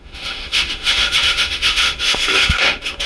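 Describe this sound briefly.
Small hand brush scrubbing caked dust off a ceiling-fan blade in quick, repeated scratchy strokes, in two spells with a pause between, with a couple of sharp knocks in the first spell.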